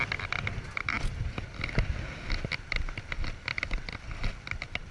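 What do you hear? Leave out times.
Lake waves sloshing against the breakwall's stone blocks, with rumbling wind on the microphone and many short scuffs and taps of hands and shoes on the rock.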